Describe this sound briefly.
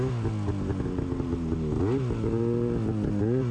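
Mountain snowmobile's two-stroke engine revving in repeated short throttle bursts while riding downhill through snow.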